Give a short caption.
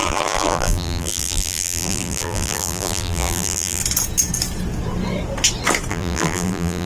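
Unboxing handling noise: a cardboard box opened and its clear plastic packaging tray rustling and crinkling, with scattered sharp clicks and taps as the plastic folding phone stand is handled on a table.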